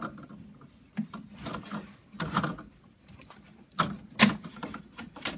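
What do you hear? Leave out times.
A finished plastic 3D print being worked loose from the glass build plate of a Da Vinci Jr. 3D printer: irregular clicks, taps and scrapes.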